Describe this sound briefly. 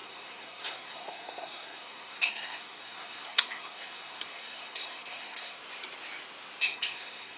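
Dual 1237 turntable giving off scattered light mechanical clicks and ticks over a steady hiss.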